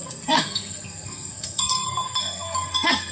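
Ox hauling a loaded wooden cart up a wet, slippery asphalt slope, its hooves finding little grip. Faint steady ringing tones run throughout, with two loud short pitched sounds, about half a second in and about half a second before the end.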